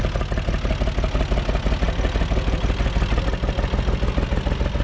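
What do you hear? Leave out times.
UTB 445 tractor's diesel engine running steadily with a rattle, pulling a wooden trailer in third gear, low range.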